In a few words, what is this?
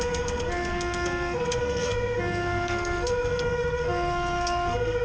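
siren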